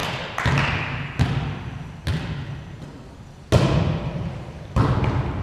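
A volleyball being struck and bouncing on a hardwood gym floor: a series of sharp thuds about a second apart, echoing in the large gymnasium, the loudest about three and a half seconds in.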